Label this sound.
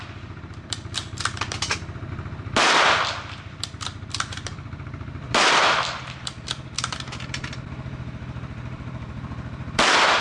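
rifle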